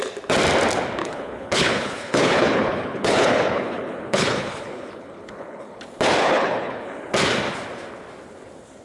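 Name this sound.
fireworks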